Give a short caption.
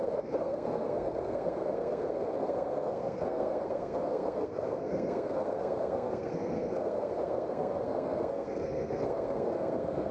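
Steady, muffled rushing drone of the Raptor 1600 FPV plane in flight, as heard by its onboard GoPro Hero 3: the electric motor, propeller and airflow blended together, with a few brief dips.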